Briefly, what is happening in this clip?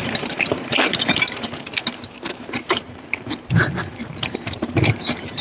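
Carrera Hellcat mountain bike rattling and clattering over a rough trail: many sharp clicks and jangles from the chain and frame with tyre noise, coming in louder waves where the ground gets rougher.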